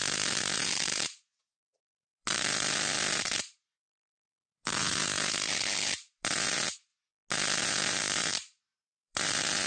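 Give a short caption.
Car ignition coil driven from mains through a phase-angle controller, its high-voltage spark arcing across an air gap of about 3 cm between two wire ends with a loud, harsh buzzing crackle.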